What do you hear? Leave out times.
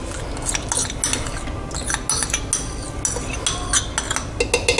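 Kitchen clatter as yogurt is tipped from a plastic tub into a pressure cooker: light clicks and taps of the tub and utensils against the pan.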